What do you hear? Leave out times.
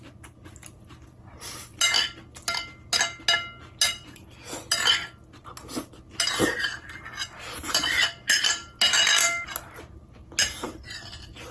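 Metal spoon clinking and scraping against ceramic tableware while eating.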